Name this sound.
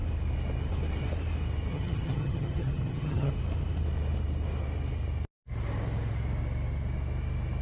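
UTV engine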